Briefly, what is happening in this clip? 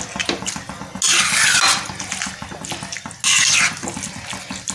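A metal spatula scrapes and clanks against a metal kadhai as grated carrots and milk are stirred, in irregular strokes over a low steady hum.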